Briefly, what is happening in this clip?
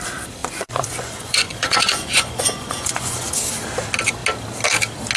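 Irregular light metallic clicks and scrapes, some in quick clusters, from a screwdriver prying the old filter seal out of its bore in an automatic transmission case.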